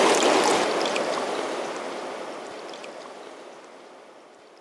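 Shallow river water flowing and rippling over stones, fading out steadily until it is gone about four seconds in.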